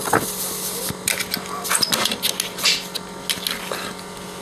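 Sheets of paper being handled and swapped on a clipboard: scattered rustles, crinkles and short clicks, over a faint steady hum.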